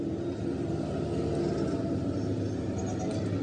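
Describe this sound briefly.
Steady low mechanical hum.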